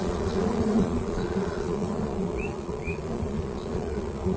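Dwarf honey bees buzzing steadily around their wild comb, a continuous low hum. Two short rising chirps come about halfway through.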